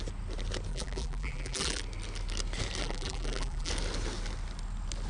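Hand scooping sweet feed pellets in a plastic zip-top bag: irregular crinkling of plastic and rattling of pellets, with one sharper rustle a little under two seconds in.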